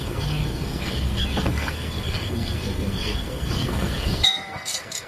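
Wild birds calling, a dense run of short chirps and twitters. About four and a half seconds in, the sound cuts to a cowbell ringing.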